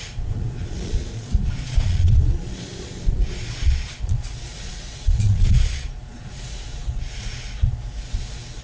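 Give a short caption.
Hot plastisol being stirred and worked in a glass measuring cup with a metal lure injector: low scraping and rubbing.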